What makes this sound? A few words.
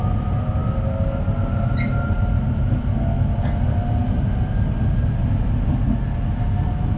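train horn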